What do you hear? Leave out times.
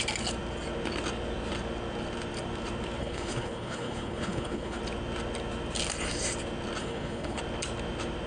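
Scattered short, crisp crunches and clicks from cucumber being handled and eaten from a spoon, a dozen or so spread out, over a steady low hum.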